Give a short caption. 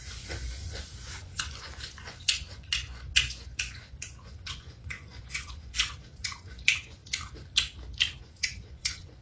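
Wet mouth sounds close to the microphone.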